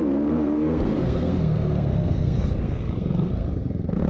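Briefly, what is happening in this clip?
Motocross bike engine heard close from an onboard camera, loud, its pitch rising and falling over and over as the throttle is opened and closed around the track, with occasional knocks from the rough ground.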